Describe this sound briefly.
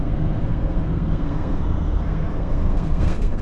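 Tanker truck's diesel engine and road noise heard from inside the cab while driving, a steady hum.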